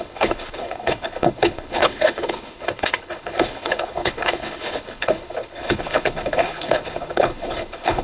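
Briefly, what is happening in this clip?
Knife tip prying and scraping a freshly cut oak ring blank loose from its block: many irregular small clicks and scratches of steel on wood.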